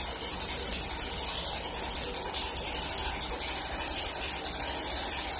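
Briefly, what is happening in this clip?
Stihl BG 65 leaf blower's two-stroke engine, freshly fitted with a new carburetor, running steadily at idle during carburetor idle-speed and low-speed mixture adjustment.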